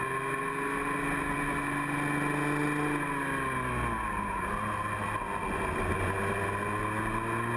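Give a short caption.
Onboard sound of a racing kart's two-stroke engine at race pace.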